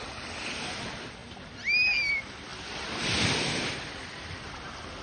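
Small waves lapping on a sandy shore, with wind on the microphone; a little wave washes in about three and a half seconds in. About one and a half seconds in, a short high-pitched cry rises and then holds, louder than the surf.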